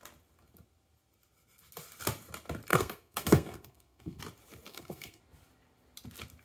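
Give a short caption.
Cardboard tool box being unpacked by hand: a tight printed outer sleeve slid off the inner carton and its flaps folded open, in irregular scrapes, rubs and knocks.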